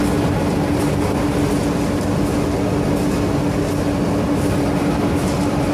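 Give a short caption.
High-speed corrugated cardboard rotary die-cutting and printing machine running steadily as it feeds board sheets. It is a constant mechanical noise with a steady hum and faint repeating ticks over it.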